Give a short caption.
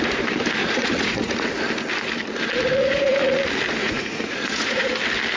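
Mountain bike rolling fast over rocky dirt singletrack: tyres crunching and hissing over grit and stones, with constant clicks and rattles from the bike.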